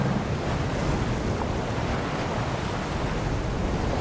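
Steady rushing noise of wind and water from a sailboat under way: wind across the microphone and small waves washing along the hull.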